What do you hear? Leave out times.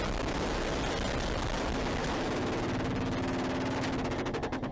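A car crash: a short high squeal rising in pitch.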